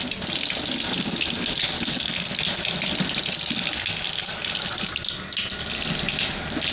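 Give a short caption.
Kitchen mixer tap running.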